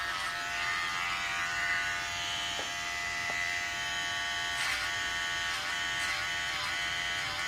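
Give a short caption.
Electric hair trimmer buzzing steadily as it edges the hairline, faint, with short ticks as the blade meets the hair.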